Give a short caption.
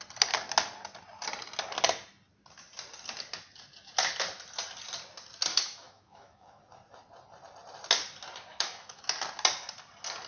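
Marbles rolling and clattering through a GraviTrax plastic marble run, with quick clicks as they drop onto and strike the track pieces.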